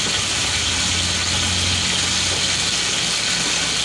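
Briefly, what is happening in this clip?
Tomato wedges frying in hot mustard oil in a stainless steel kadai, a steady sizzling hiss. A few sharp clinks and scrapes come from a spatula stirring them.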